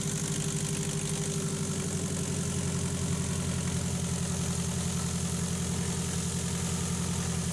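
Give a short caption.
Lycoming piston engine of a Van's RV-7 homebuilt airplane idling steadily on the ground, propeller turning.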